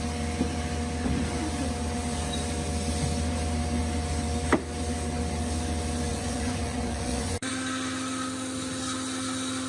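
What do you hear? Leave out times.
A few sharp mallet knocks on stacked wooden blocks over a steady machine hum. After a cut, a jointer runs steadily as a thick hardwood block is pushed across its bed over the cutterhead.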